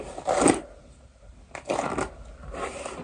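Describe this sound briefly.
A hairbrush dragged through long, tangled hair, stroke after stroke.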